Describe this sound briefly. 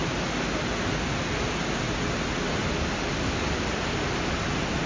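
A 25-foot waterfall's steady rush of white water plunging into its pool, an unbroken even roar with no change in level.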